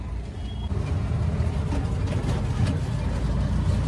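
Auto-rickshaw engine running with road rumble, heard from inside the open passenger cabin during the ride. It gets louder about a second in.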